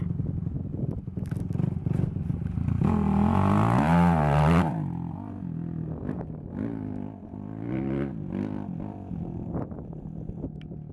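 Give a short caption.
Suzuki RM-Z250 dirt bike's freshly rebuilt 250 cc four-stroke single-cylinder engine on its break-in run.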